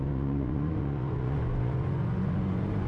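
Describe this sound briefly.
The 6.0-litre LS2 V8 of a 2007 Chevrolet Corvette C6 (automatic, aftermarket cold air intake) accelerating hard under full throttle, heard from inside the cabin.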